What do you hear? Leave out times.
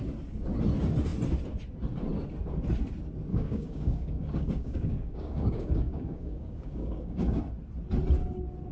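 Long Island Rail Road electric commuter train running at speed, heard from inside the passenger car: a steady low rumble with scattered clicks of the wheels over the rails.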